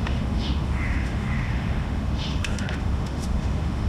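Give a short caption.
Hooded crow cawing.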